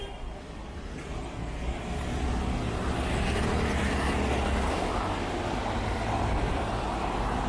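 Street traffic: a motor vehicle passing close by, its deep engine rumble and road noise swelling to a peak about three and a half seconds in, then easing to a lower steady level. A short beep is heard right at the start.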